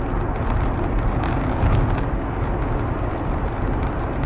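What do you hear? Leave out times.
A car driving at highway speed, heard from inside the cabin: a steady rumble of road, tyre and engine noise.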